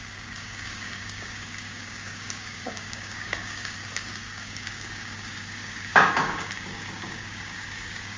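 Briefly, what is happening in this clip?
Asparagus, peas, broad beans and new potatoes sizzling steadily in a skillet, stirred with wooden spoons that tap and scrape lightly against the pan.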